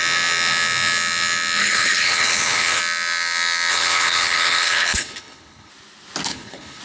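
Cordless hair clipper running with a steady high whine as it cuts a fade at the nape. It cuts off abruptly with a sharp click about five seconds in, and there is a short knock about a second later.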